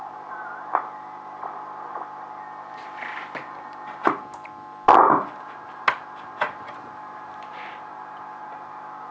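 VE301W Volksempfänger valve radio being tuned: its loudspeaker gives a steady hum, broken by a dozen or so sharp crackles and clicks. The loudest crackle comes about five seconds in and trails off briefly.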